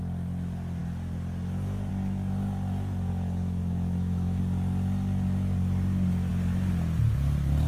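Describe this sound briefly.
Honda FourTrax 350 ATV's single-cylinder engine pulling through a deep, water-filled mud hole, getting steadily louder as it comes closer.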